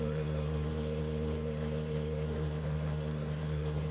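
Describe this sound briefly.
Suzuki JB64 Jimny's 660 cc turbocharged three-cylinder engine running steadily through a 5ZiGEN aftermarket exhaust, heard at the tailpipes with a deep, low note and held revs. This is a close-range exhaust noise test reading about 92 dB, inside the 97 dB limit for a kei car.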